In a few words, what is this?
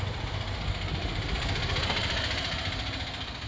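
vehicle horn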